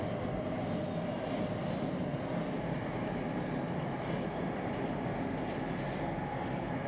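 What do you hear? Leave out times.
Manila LRT Line 1 light-rail train running along its elevated track, heard from high above as a steady, even noise with a faint hum, blended with the city's general traffic sound.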